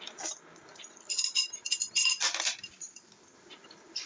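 Spoons clinking against glass bowls while noodles are eaten: a quick run of light ringing clinks, mostly between about one and two and a half seconds in.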